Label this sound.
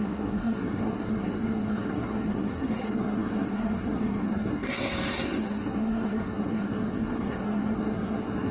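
welding arc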